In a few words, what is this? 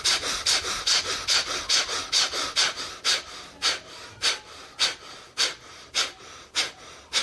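breathing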